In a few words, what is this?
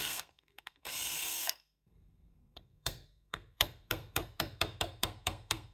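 power tool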